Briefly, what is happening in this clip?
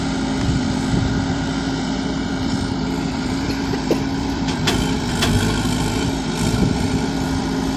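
Backhoe loader's diesel engine running at a steady speed as the machine works.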